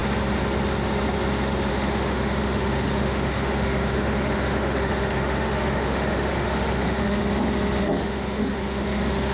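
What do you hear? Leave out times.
Heavy diesel engine idling steadily, a low even hum.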